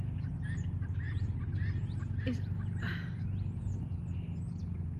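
Small birds chirping and calling in short high notes, over a steady low hum.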